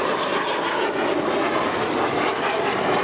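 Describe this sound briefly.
Loud, steady jet noise from a MiG-29 fighter's twin Klimov RD-33 turbofan engines in flight.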